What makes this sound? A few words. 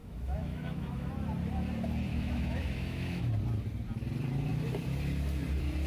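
car engine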